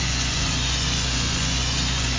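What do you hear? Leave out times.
High-pressure washer jet hissing steadily as it blasts graffiti paint off a brick wall, with a steady low hum underneath.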